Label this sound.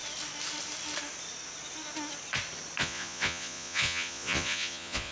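digging stick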